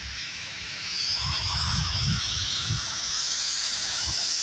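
Car tyres hissing on a rain-soaked road as a car approaches, a wet spray sound that grows louder about a second in and holds, with a few low bumps in between.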